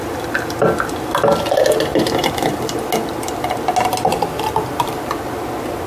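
Thick smoothie being poured from a blender jar into a drinking glass: an irregular run of clinks and knocks of glass on glass, beginning about half a second in and dying away shortly before the end.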